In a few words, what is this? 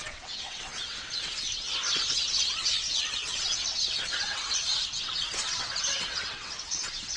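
birds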